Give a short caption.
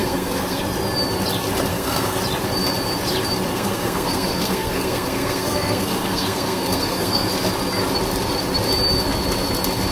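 RC hydraulic excavator (Lesu PC360) working: its hydraulic pump runs with a steady hum while the boom, bucket and direct-drive slew motor move, with a thin high whine that keeps breaking off and dipping briefly in pitch.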